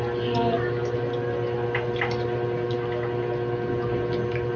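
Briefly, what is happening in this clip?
Light scattered clicks and taps of a fork against plates over a steady low hum.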